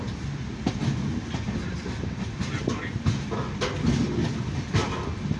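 Netravati Express passenger train running, heard from the open doorway of a moving coach: a steady rumble of wheels on rail with irregular sharp clicks as the wheels pass over rail joints.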